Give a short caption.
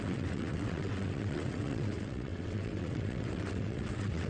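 Low, steady rumble of a snow avalanche sliding down a mountainside, with brief hissing swells of rushing snow.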